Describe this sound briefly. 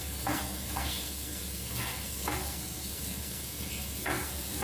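A spoon stirring food in a cooking pot on the stove, knocking and scraping against the pot a dozen or so times at an irregular pace, over a faint sizzle.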